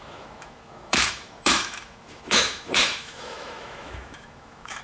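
Claw hammer tapping the end of a one-piece metal cleaning rod down an AR-15 barrel, four light, sharp metallic strikes, each with a short ring. The taps drive a stuck steel-cased round back out of the chamber.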